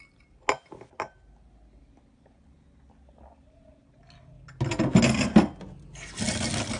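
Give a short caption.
Scattered light clinks and knocks of a metal spoon against glass and dishes while eating.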